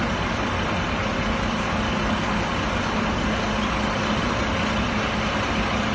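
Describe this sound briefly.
A bus running close by with a steady low hum as it moves off from the stop.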